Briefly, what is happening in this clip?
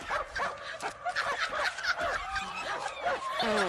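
Animal calls: many short, high yelping cries overlapping one another without a break, with scattered clicks.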